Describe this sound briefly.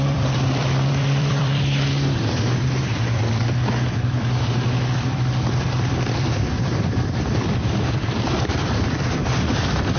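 Snowmobile engine running steadily while towing a toboggan through snow, over a constant rush of noise.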